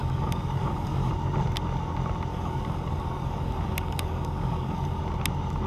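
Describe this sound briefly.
ATV or side-by-side engine running at a steady pitch under load while climbing a rocky dirt trail, with a steady whine over the engine note. Scattered sharp clicks and knocks run through it.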